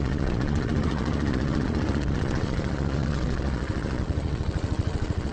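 A vehicle engine running steadily with a fast, even pulsing that grows more distinct about three and a half seconds in.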